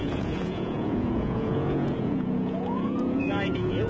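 Patrol car's engine pulling hard under full acceleration, heard from inside the cabin, a steady low drone as road speed climbs. A voice cuts in near the end.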